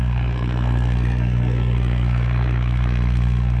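An engine running steadily, a constant low drone that does not change in pitch or level.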